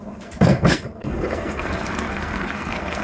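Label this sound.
boiling stew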